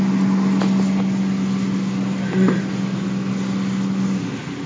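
Automatic car wash equipment running, with foam pouring from the overhead applicator: a steady machine hum over a wash of running liquid, the hum cutting off about four and a half seconds in.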